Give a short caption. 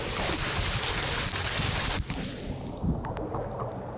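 Creek water sloshing and splashing around a camera held at water level by a swimmer. A steady rushing hiss builds.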